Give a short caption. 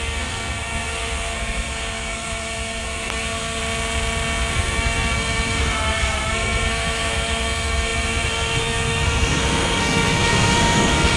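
Multiplex Easy Star's electric motor and propeller whining steadily in flight, heard from a camera on the plane, with wind buffeting the microphone.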